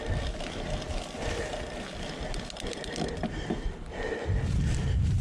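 Mountain bike rolling over dry fallen leaves on a dirt singletrack, the tyres rustling and crunching, with a quick run of sharp clicks about two and a half seconds in. Near the end a louder low rumble comes in.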